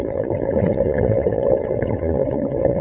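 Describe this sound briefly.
A diver breathing through the regulator of a surface-supplied hookah air rig, heard underwater.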